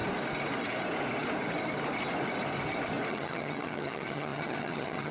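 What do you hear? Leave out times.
Pulley wheels of a hand-pulled gondola running along its ropes: a loud, steady mechanical rattle.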